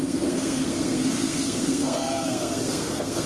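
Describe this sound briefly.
Restaurant gas wok burner and kitchen exhaust hood running with a steady loud roar, with a few metal clinks of the ladle against the wok.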